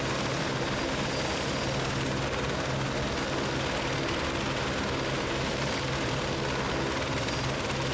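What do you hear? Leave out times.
Helicopters running on the ground, with a steady, even noise of engines and rotors that does not change.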